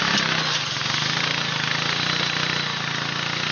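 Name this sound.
ATV engine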